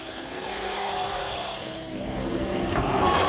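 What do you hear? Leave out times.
Two-stroke petrol chainsaw cutting through wooden pallet crates, its engine revving up and dropping again and again as it bites into the wood.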